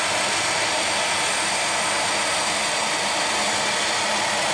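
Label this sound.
jet engine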